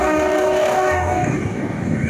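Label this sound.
locomotive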